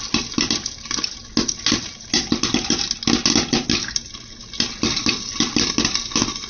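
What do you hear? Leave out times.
Popcorn kernels popping in a lidded pan on the stove: a rapid, irregular stream of sharp pops that thins out briefly a few times.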